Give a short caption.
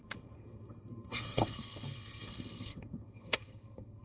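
Baitcasting fishing reel being worked.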